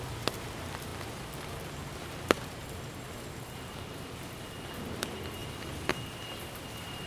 中正區，Zhongzheng Dist., Taipei City - Sweeping the Road under the Rain.
Road sweeper worker cleaning city side walk with broom in rainy morning in Zhongzheng Taipei.
Zoom H2n MS